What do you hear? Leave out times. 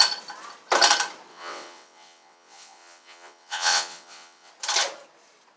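Manual chain hoist worked by hand, lowering a car body onto its frame.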